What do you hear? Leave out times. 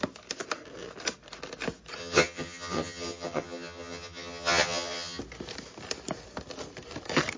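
Cardboard box and clear plastic clamshell packaging of a die-cast model airliner being opened and handled, with irregular rustling, crinkling, scraping and clicks.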